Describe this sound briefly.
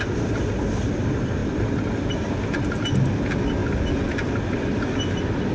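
GEU-20 diesel-electric locomotive running along the line, heard from inside the cab as a steady low engine hum over the wheels rolling on the rails.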